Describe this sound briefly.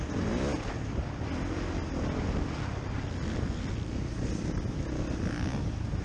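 Motocross bike engine revving hard.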